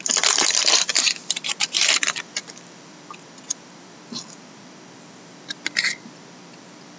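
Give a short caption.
A hockey card pack wrapper being torn open and crinkled.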